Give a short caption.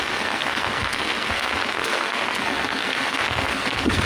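Heavy rain falling in a steady, even hiss.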